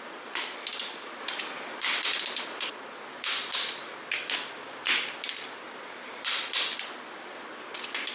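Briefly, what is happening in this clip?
A 3/8-inch torque wrench working the cylinder head bolts.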